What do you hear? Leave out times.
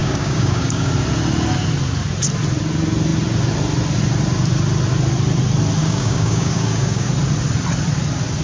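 Steady low outdoor rumble with no clear pitch.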